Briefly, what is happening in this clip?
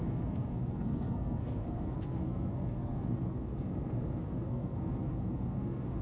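Cabin noise of a Boeing 737 MAX 9 in flight, heard from a window seat beside its CFM LEAP-1B engine: a steady rumble with a hum of engine tones under rushing air.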